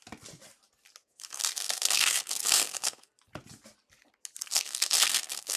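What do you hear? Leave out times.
Foil wrappers of baseball-card packs crinkling as they are torn open one after another.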